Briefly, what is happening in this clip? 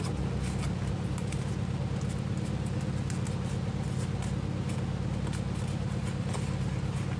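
Origami paper being folded and creased by hand: faint crinkling with many small, scattered crisp ticks, over a steady low hum.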